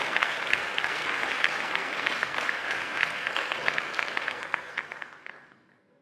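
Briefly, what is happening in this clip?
Concert hall audience applauding steadily.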